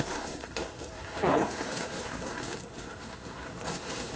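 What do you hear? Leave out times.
Scattered knocks and clatter.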